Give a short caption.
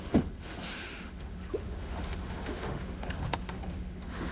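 Plastic fishing kayak dragged up into a pickup truck's bed.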